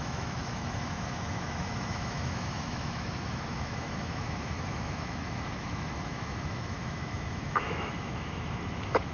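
Fire engine idling: a steady low engine rumble with a faint high whine running through it. Two short knocks come near the end.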